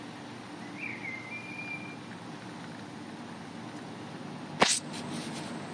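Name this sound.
wind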